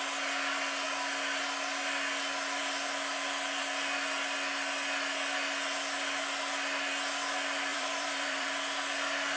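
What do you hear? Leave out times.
Hand-held hot-air dryer blowing steadily, drying a fresh coat of paint on a clear polycarbonate RC buggy body.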